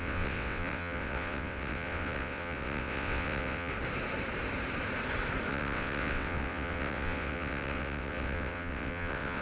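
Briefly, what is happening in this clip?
Honda CBF500 parallel-twin motorcycle being ridden along a town road, its engine running under a steady rush of wind and road noise on a bike-mounted microphone.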